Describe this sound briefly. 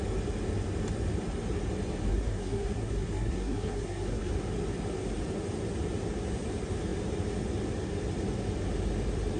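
Steady outdoor rumble of road traffic, with no distinct passes standing out.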